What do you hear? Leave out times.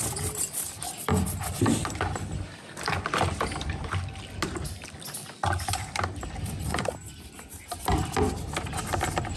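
Toothbrush scrubbing a plastic air-filter grille in a tub of hot soapy water, with water splashing and scattered sharp knocks of the plastic against the tub.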